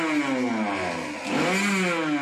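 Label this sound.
mixer grinder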